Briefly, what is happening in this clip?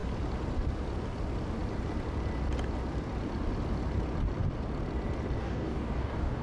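Steady low rumble of a bicycle rolling over brick paving.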